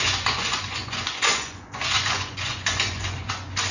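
Small plastic tabletop ball game being played by hand: its levers clicking and plastic balls rattling in quick, irregular clacks.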